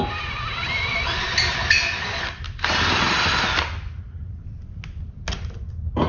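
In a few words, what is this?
torch, drill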